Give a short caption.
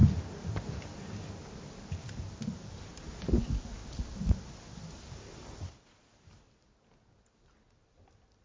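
Dull low thumps and rustling over room noise, as the officials at the desk microphones get up and move away.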